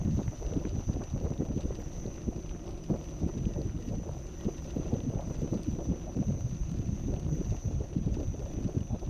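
Kingsong KS14 electric unicycle's tyre rolling over cobblestones: a steady rumble made of many small, irregular knocks and rattles, with some wind on the microphone.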